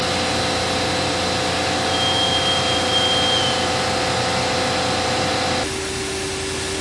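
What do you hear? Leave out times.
Portable surface-roughness profilometer's drive unit whining steadily as it draws its stylus across a milled aluminium face to take a roughness reading.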